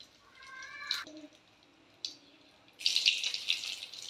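Hot oil in an aluminium kadai sizzling with a few sharp pops; about three seconds in it bursts into loud, crackling sizzling as dried red chillies go into the oil for a tempering.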